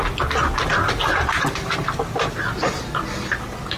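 Ice cream being eaten with a metal spoon from a glass dessert bowl: faint, scattered clicks and scrapes of the spoon against the glass.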